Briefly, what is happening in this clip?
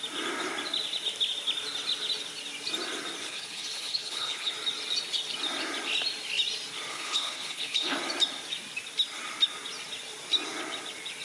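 Songbirds chirping steadily in the background.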